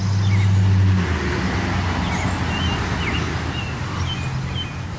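Low engine hum of a motor vehicle, swelling to its loudest about a second in and then easing into a steady drone.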